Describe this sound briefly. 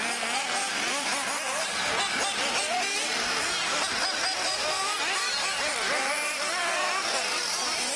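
Several 1:8-scale nitro RC buggies' small two-stroke glow engines racing together, a high, buzzing whine whose pitch keeps rising and falling as the cars accelerate and brake through the corners.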